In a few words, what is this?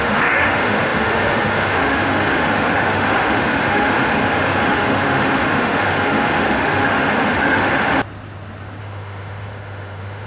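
bird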